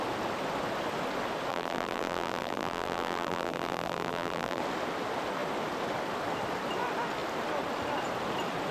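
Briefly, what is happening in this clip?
Rushing water of a fast mountain stream, a steady, unbroken flow.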